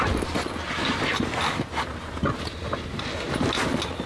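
Camping gear handled at the back of an SUV: a loud rustle of a puffy bag being pulled out of the cargo area near the start, then scattered clicks and knocks of a backpack and its straps being lifted and put on.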